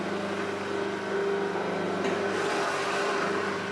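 Electric juicer motor running with a steady hum while watermelon and tomato pieces are pushed down its feed chute, with a brief click about two seconds in.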